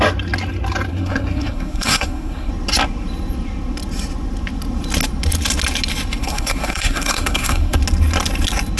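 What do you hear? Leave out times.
A dog's metal collar tags jingling faintly, with scattered small clinks.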